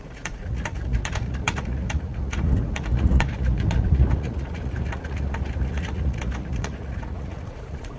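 Wind buffeting the microphone aboard a small sailboat under way, an uneven low rumble that swells about two and a half to four and a half seconds in, with many irregular light ticks and taps over it that thin out towards the end.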